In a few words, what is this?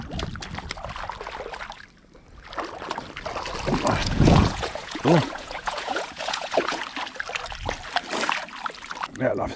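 water splashing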